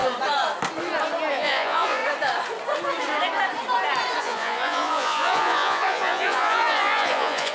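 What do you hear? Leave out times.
Many students' voices chattering and calling out at once, overlapping so that no single speaker stands out.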